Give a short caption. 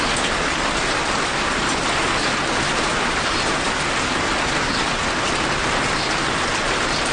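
Steady rain hitting a car, heard from inside the cabin, with many small drop ticks over an even hiss, as the car drives on a wet road.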